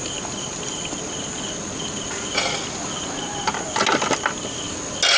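Steady high-pitched chirring of crickets in the background. A sharp tap comes about four seconds in, and a louder clatter of steel utensils, a skimmer and spoon against a steel pot and tray, comes near the end.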